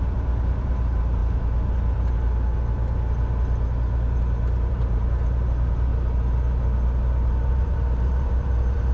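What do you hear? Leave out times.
Volvo VNL 760 semi truck driving.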